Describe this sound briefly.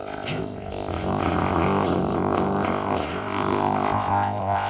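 Cessna 182 Skylane's six-cylinder piston engine and propeller at takeoff power as the plane lifts off and climbs away.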